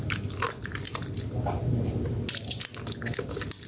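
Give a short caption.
A water-soaked bar of Dermythol Green soap being squeezed and kneaded by wet hands into soft mush and lather: dense, irregular wet crackling and squishing, over a low steady background hum.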